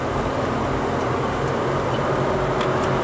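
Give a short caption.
Car engine and road noise heard from inside a moving car, a steady hum whose pitch shifts now and then, with scattered sharp clicks and knocks.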